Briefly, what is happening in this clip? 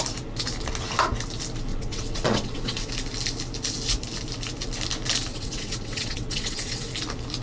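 Plastic wrap and a foil trading-card pack being torn open and handled: continual crinkling and crackling.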